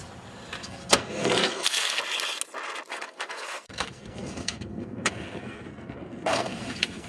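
Skateboard wheels rolling over skatepark ramps and flat ground, with a few sharp clacks of the board striking the surface: one a bit over half a second in, one midway and one just before the end.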